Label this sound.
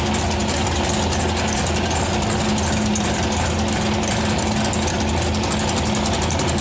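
drag car engine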